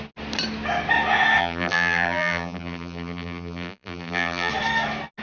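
A long, pitched animal call starting about half a second in and lasting about two seconds, then shorter calls, over a steady low hum. The sound drops out briefly three times.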